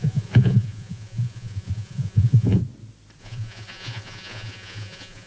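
A few dull thumps and knocks, the loudest about a half and two and a half seconds in, over the steady low hum of an old live recording.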